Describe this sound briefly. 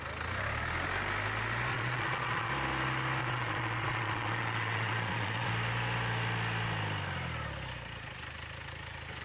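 Small diesel farm tractor's engine running under load as it pulls a plough across a field.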